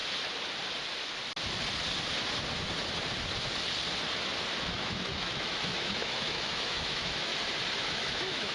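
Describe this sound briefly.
Sea surf washing against the rocks of a breakwater, with wind on the microphone.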